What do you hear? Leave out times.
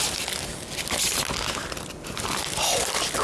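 Packing paper rustling and crinkling as it is peeled back from a wrapped plant.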